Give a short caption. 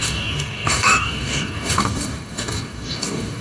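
Scattered faint clinks and knocks of a steel plate as dough is kneaded in it by hand.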